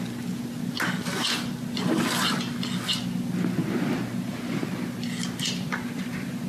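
A few faint, scattered clicks and rattles of plastic on the slot-car track, over a faint steady low hum.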